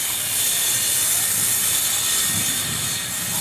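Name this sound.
hiss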